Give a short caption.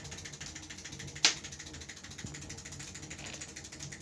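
Kittens' paws scampering and knocking on a wooden floor.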